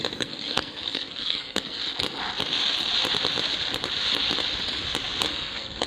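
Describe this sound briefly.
Fireworks display going off: a fast, dense string of bangs and crackles from bursting shells, with stretches of thick crackling.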